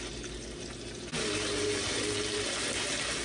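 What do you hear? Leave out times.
Oil and butter sizzling faintly in a hot frying pan.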